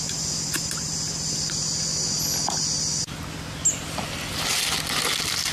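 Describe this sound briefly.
Insects shrilling in a steady high drone, with a few sharp clicks and taps on stones now and then.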